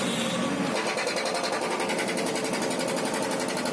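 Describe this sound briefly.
Hydraulic rock breaker on a JCB 3DX backhoe hammering rock with rapid, continuous blows, over the backhoe's engine.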